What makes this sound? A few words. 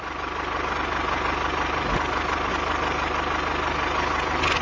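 tractor engine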